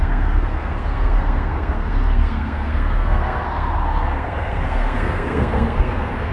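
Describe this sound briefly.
Outdoor street ambience beside a road.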